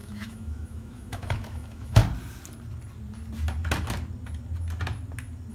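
Hard plastic clicks and knocks as a Dell laptop is turned over, set down and its removable battery pack handled at the battery bay, with one sharp click about two seconds in and a cluster of clicks around four seconds.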